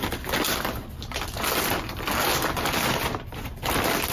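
Plastic poly mailer bag being torn open and crinkled by hand, in a series of separate rips and rustles.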